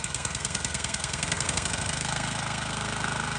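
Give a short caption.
Honda F510 5-horsepower tiller engine starting.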